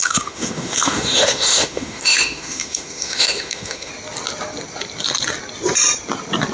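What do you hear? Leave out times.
Close-up eating sounds: a person chewing and biting into crunchy fried food, with irregular crackly crunches.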